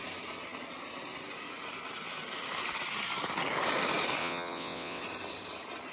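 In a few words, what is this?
toy car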